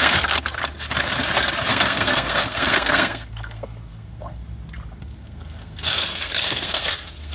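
Crunching and crinkling close to the microphone while eating fast-food chicken nuggets, in two spells: one of about three seconds, then a shorter one near the end.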